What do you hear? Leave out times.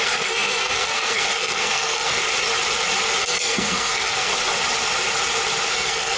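A steady hissing hum of kitchen noise.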